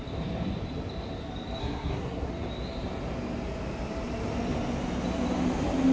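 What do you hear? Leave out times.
Seibu 4000 series electric train pulling away from a station platform, the running noise growing louder as it gathers speed.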